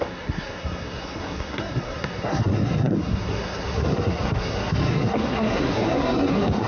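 JR Kyushu KiHa 125 single-car diesel railcar approaching and passing beneath, its engine and wheels rumbling on the track. Knocks come about two and a half seconds in, and it grows louder as it draws close.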